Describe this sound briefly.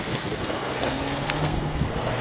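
Strong wind buffeting the microphone over the rush and splash of choppy, whitecapped water, heard aboard a small sailboat under way in a blow.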